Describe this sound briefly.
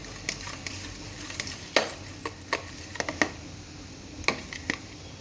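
Metal spoon stirring a thick soy, ketchup and oyster sauce mixture in a plastic tub, clicking and scraping against the sides in quick, irregular taps.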